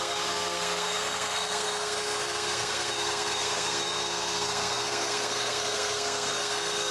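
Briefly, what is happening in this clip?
12-amp Hoover High Performance vacuum cleaner running steadily while vacuuming carpet: a constant rush of air with a steady motor whine, swelling and easing slightly as it is pushed back and forth.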